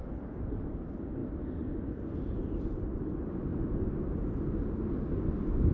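Wind buffeting the microphone outdoors, a steady low rumble that grows slightly louder.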